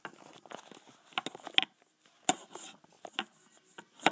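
Handling noise: scattered clicks and knocks, about half a dozen, as the camera is moved and set up on a stand.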